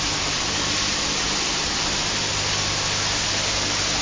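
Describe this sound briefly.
Water in round biofloc tanks bubbling and churning steadily as air streams from many hanging aeration stones, with a faint steady low hum underneath.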